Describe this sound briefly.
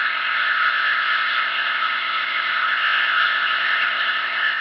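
Four-wheeler (ATV) engine running under way across snow, its pitch rising and falling as the throttle changes.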